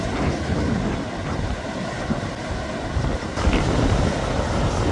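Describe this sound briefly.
Rough sea waves surging and breaking against rocks, with strong wind buffeting the microphone.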